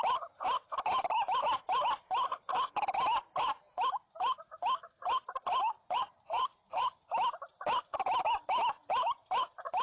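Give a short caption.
White-breasted waterhen (ruak-ruak) calling.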